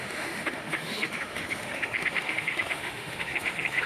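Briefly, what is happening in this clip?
A flock of mallards quacking.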